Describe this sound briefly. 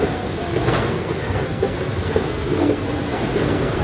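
Loaded flatcars of a long freight train rolling past: a steady rumble and clatter of steel wheels on rail.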